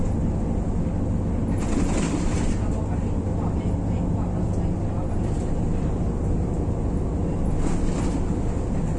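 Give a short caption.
Inside a city bus driving at speed: a steady engine drone and road rumble fill the cabin, with a few brief swells of louder hiss.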